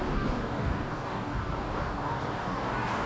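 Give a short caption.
Road traffic noise.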